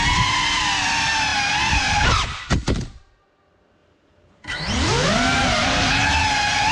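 A Cinelog 35 cinewhoop's brushless motors whining, the pitch bending up and down with throttle. About two and a half seconds in, the whine drops away with two sharp knocks, then there is about a second of near silence before the motors spin back up with a rising whine.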